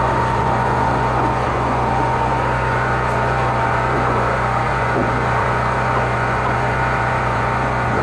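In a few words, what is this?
pressure washer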